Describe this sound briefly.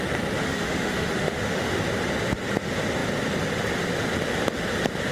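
Barron Falls in full flood: a huge volume of floodwater pouring over the falls and crashing onto the rocks below, a loud, steady rush of water.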